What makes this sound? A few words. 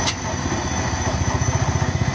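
blender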